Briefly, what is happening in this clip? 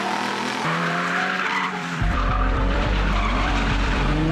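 Drift car engines revving up and down, with tyres skidding and squealing.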